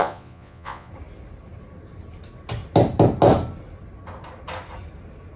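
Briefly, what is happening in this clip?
Hammer knocking wall anchors into holes drilled in the wall, in short groups of two or three sharp blows with pauses between.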